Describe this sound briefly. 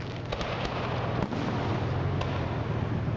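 Aerial fireworks shells bursting one after another: sharp bangs over a dense, steady crackle.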